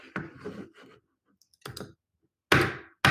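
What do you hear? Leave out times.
Handling noise close to the microphone: a string of dull thunks and knocks.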